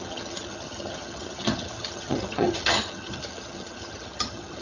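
A spatula stirring sliced onions and bell peppers in a pan of boiling vinegar sauce: a steady bubbling hiss, with a cluster of knocks and scrapes against the pan around the middle and one more near the end.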